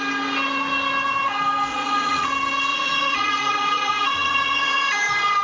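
Swedish ambulance's two-tone siren, alternating between a high and a low note each held just under a second, with a steady low tone underneath.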